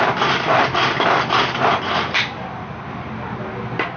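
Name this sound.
mixing bowl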